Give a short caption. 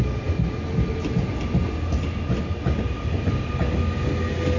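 Double-deck RER C electric multiple unit pulling away and accelerating: the traction motors whine, rising steadily in pitch, over wheel clatter on the rails.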